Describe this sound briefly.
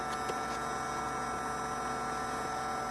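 8018LCD hot air gun's fan motor running with a steady hum as it blows hot air.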